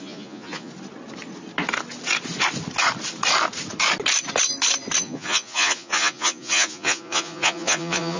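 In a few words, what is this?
hand tool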